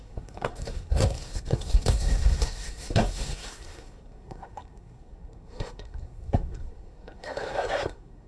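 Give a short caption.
Trading-card packaging being torn open and crinkled by hand.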